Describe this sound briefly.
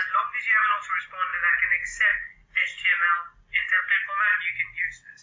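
A person talking continuously, the voice thin and narrow with almost no low end, as if heard through a telephone or small speaker.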